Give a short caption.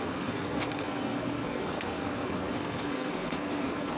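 Steady distant drone of a large ship's machinery holding one constant hum note, with a few sharp ticks.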